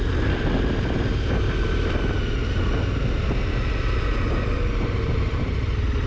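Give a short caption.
KTM 1290 Super Adventure R's V-twin engine running steadily while riding at low speed. Its note rises and falls a few times with the throttle.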